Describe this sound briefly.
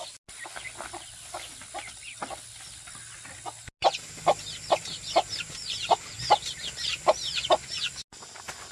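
Domestic chickens clucking and pecking at feed on a plastic tarp.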